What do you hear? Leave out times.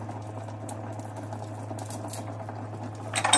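Pot bubbling on the stove, with a few light clinks of a glass jar and utensil as bouillon is spooned into the sauce.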